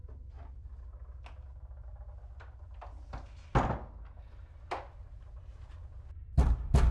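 Knocking and banging on a door: faint scattered taps at first, one loud bang about three and a half seconds in and a lighter one a second later, then a quick run of loud bangs near the end, over a steady low rumble.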